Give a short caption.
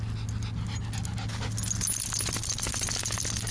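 Small miniature schnauzer–Maltese mix dog barking at a fire hydrant.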